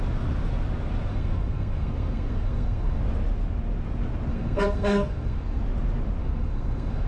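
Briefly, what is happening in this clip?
Bus engine and road noise heard from the driver's cab of a moving bus.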